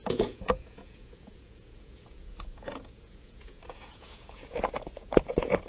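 Scissors cutting carbon fiber–Kevlar cloth remnants, and the loose cloth being rustled and handled. The sounds come as short irregular rustles and clicks, with a cluster of sharp knocks, the loudest, near the end.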